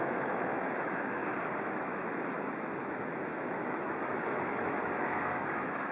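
Steady, unbroken rush of seaside street ambience: surf on the beach blended with passing road traffic.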